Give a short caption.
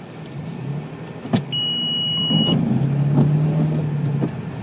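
Toyota FJ Cruiser's 4.0-litre V6 heard from inside the cabin as it works through deep snow.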